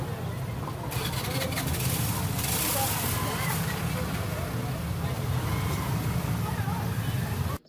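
Busy market street ambience: many passers-by talking at once over a steady low rumble of road traffic.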